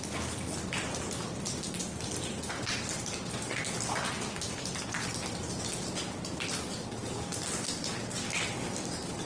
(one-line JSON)
{"title": "wülfrath, hammerstein, im zeittunnel, ausgang", "date": "2008-06-24 22:53:00", "description": "frühjahr 07 morgens - regenwassser einlauf im \"zeittunel\" nahe dem grubenausgang - hier ohne exponate\nproject: :resonanzen - neandereland soundmap nrw - sound in public spaces - in & outdoor nearfield recordings", "latitude": "51.29", "longitude": "7.05", "altitude": "200", "timezone": "Europe/Berlin"}